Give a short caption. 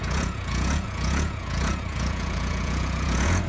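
Massey Ferguson 390 tractor's diesel engine running just after a cold start, its first start in a month.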